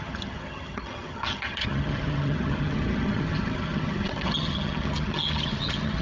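Tennis ball bouncing a few times on a hard court, then struck with a racket on the serve, a sharp pop about four seconds in, with a fainter return hit from the far end shortly after. Under it runs a steady low rumble.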